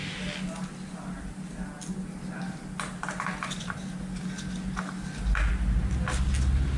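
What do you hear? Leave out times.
Scattered light metallic clicks and clinks of hand tools and parts being handled on a Ducati 1198 engine during timing-belt fitting.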